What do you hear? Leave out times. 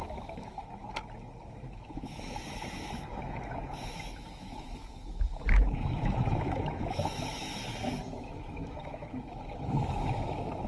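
Underwater sound picked up by a scuba diver's camera.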